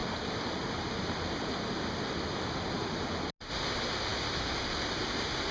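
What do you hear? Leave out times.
Steady rush of a mountain stream and waterfalls pouring over rocks.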